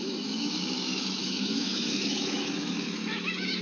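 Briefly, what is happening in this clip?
A small engine running steadily nearby.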